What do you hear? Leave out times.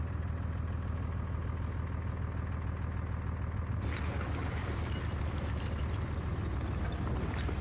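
Bulldozer's diesel engine running steadily under load.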